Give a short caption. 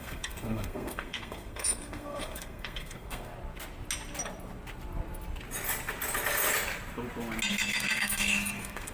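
Steel transmission parts and hand tools clinking and tapping against each other and the housing as they are handled.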